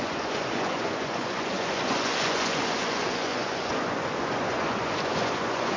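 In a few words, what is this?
sea waves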